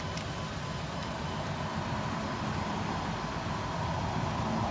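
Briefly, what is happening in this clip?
Road traffic outdoors.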